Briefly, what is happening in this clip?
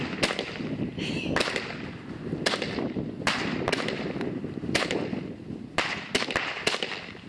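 Fireworks going off.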